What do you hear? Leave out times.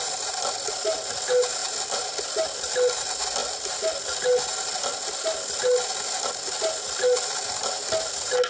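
Cuckoo clock mechanism.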